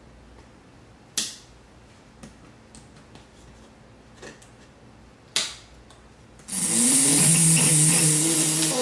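Circuit-bent Sounds of Nature flashlight toy: a few sharp clicks, then about six and a half seconds in it starts playing a loud hiss with warbling tones that glide down and back up as its pitch is bent.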